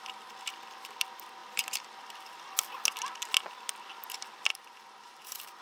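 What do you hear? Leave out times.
Light, irregular clicks and taps of rigid plastic panels being handled, knocked together and set down on a workbench while a box mould is assembled, over a faint steady tone.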